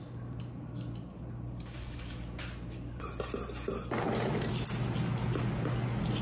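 Small clicks, taps and rustles of kitchen handling during food preparation, busiest around four to five seconds in.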